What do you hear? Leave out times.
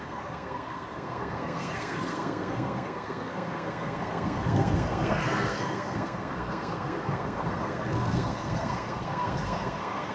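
Car driving, heard from inside the cabin.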